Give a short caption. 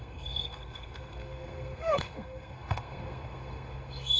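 Beach volleyball being served and played.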